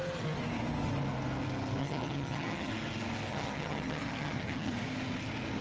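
Engines of several claimer-class race cars running at once: a steady mix of overlapping engine tones, with no single car standing out.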